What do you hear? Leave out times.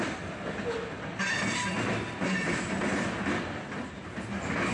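Covered hopper cars of a frac sand freight train rolling past: a continuous clatter and rumble of steel wheels over the rail joints, with a faint high wheel squeal at times on the curve.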